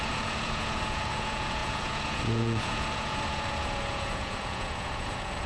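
Steady hiss and electrical hum from a webcam microphone, with one brief low hummed vocal sound from a man about two and a half seconds in.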